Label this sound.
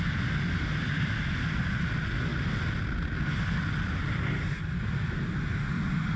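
wind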